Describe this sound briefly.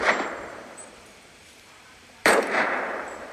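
Rifle shots.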